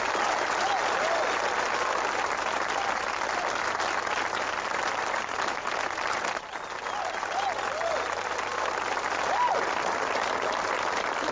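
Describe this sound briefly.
Studio audience applauding, with scattered whoops and a whistle in the crowd.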